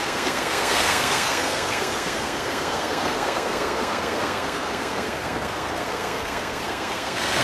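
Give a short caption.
Sea surf: a steady rush of waves.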